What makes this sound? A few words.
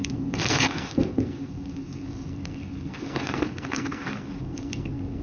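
burger wrapper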